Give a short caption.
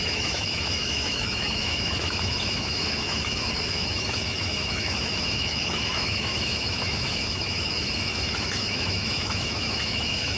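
Night crickets trilling steadily in chorus at two high pitches.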